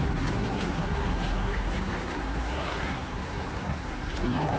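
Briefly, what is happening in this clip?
Shallow stream water splashing and trickling as a person wades through it and feels about in the streambed with their hands, with scattered small clicks and over a steady low rumble.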